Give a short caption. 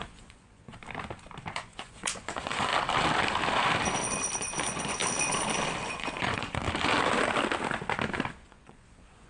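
Crinkling and rustling of a plastic dry cat-food bag being handled.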